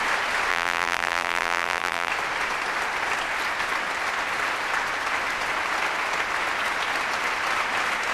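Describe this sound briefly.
Large concert-hall audience applauding, a steady, even clapping that holds its level throughout.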